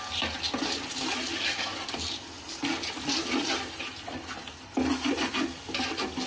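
A metal ladle stirring and scraping a wet tomato-and-curd biryani masala around a large metal pot, the masala sizzling and bubbling as it is turned, with a louder run of scraping about four and a half seconds in.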